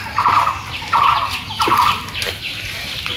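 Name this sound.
bird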